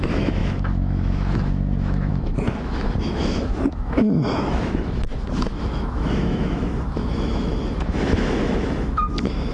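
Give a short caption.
A shaken motorcyclist's heavy breathing inside his helmet, picked up by the helmet camera over a rush of wind and traffic noise, just after a crash.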